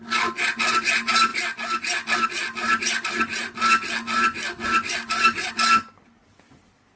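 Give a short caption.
Round file rasping back and forth across the spine of a 1095 steel tanto blade, cutting notches, with quick strokes that set the blade ringing.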